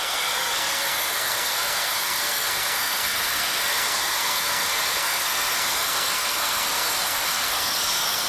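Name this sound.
circular saw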